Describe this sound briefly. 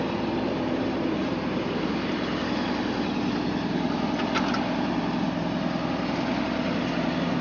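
John Deere 4755 tractor's six-cylinder diesel engine idling steadily, with a few light clicks from the sprayer.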